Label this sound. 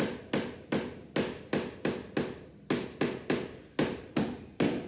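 hammer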